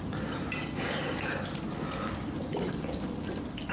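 Cap being unscrewed from a glass bottle of aged vinegar, a few small clicks, then vinegar trickling out of the bottle near the end.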